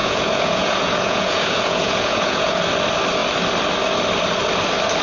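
Steady low background hiss with a faint hum; no distinct event.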